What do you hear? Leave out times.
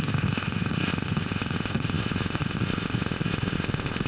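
Paramotor engine running steadily at a constant throttle, loud and close.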